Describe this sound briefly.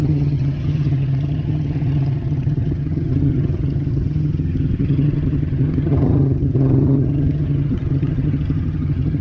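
ATV engines running as the quads are ridden over rough dirt, the engine note rising and falling with the throttle.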